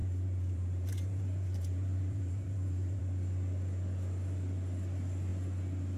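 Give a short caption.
Loud, steady low hum of machinery running on the airport apron beside the parked airliner.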